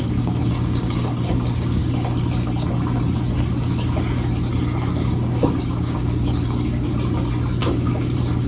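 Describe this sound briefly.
Aquarium air stone bubbling and filter water trickling, over a steady low hum from the pump.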